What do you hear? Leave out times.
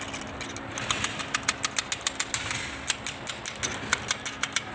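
Runs of quick metal clicks as a tractor's front-axle steering knuckle and hub are worked on by hand with a tool.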